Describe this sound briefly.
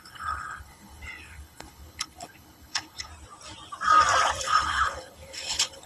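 Water gurgling and dripping among shoreline rocks in short irregular bursts.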